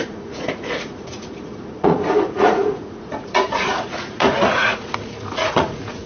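A cooking spoon scraping and clacking against a square skillet in irregular strokes as ground chicken is stirred and spread out with a fresh tomato and onion blend.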